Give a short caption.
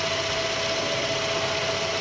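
Centre lathe running steadily during a plain turning cut on a metal bar: the motor and headstock gears give a constant hum with two held tones over an even mechanical noise.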